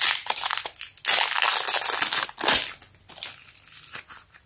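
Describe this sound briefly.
Soft clay being torn, pulled and pressed by hand onto slime.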